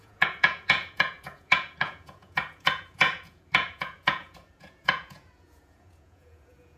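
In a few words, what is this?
knife chopping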